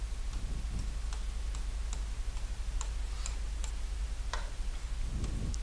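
A stylus tapping against an interactive display screen while drawing a dashed line: about a dozen light, sharp ticks at uneven spacing, over a steady low hum.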